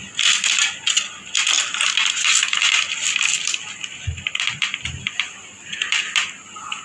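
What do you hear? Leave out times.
Hands handling a gold-plated metal necklace and its small parts close to the microphone.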